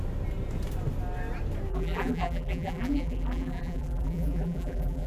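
Steady low rumble of a city bus's engine heard from inside the passenger cabin, with indistinct talking in the background.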